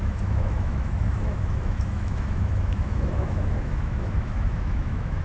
equipment used: M-Audio Microtrack
hill along pond
Montreal, QC, Canada, 28 August 2008